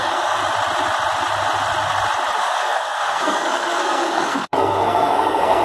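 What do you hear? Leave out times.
Hyundai EX70 crawler excavator's diesel engine running under load as the machine climbs onto a truck.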